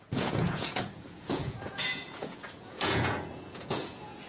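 A series of knocks and clunks as a wooden door and window are handled and pushed open, the loudest about three seconds in.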